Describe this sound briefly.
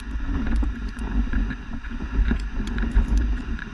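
Loud, uneven wind buffeting on the microphone over a steady rushing noise.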